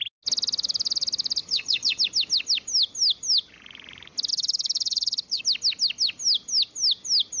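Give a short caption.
Yorkshire canary singing.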